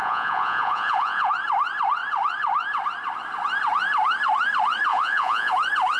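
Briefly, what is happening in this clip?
Siren of a fire-service Mercedes-Benz Sprinter rescue van sounding a rapid yelp, fading as the van drives away on an emergency run.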